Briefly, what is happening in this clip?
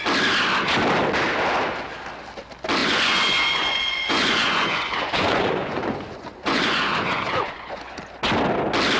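Gun battle.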